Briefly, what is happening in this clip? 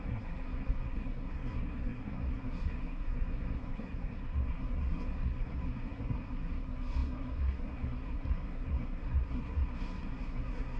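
Siemens Combino tram running, heard from the driver's cab.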